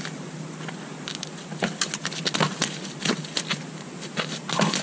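A freshly landed amberjack flapping on stone paving: a run of sharp, irregular slaps, several close together in the middle and a loud pair near the end.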